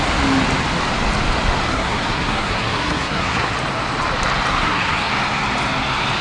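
Street traffic on a wet, slushy road: a steady hiss of tyres from passing cars and a van, with a low-floor tram rolling up on its tracks.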